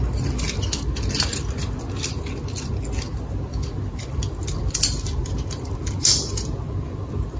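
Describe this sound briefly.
Metal links of a Leatherman multitool bracelet clinking and rattling against a watch case while a small screwdriver works a screw at the lug: scattered light clicks and short jingles.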